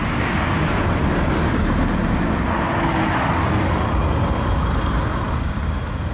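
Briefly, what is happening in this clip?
A passing road vehicle.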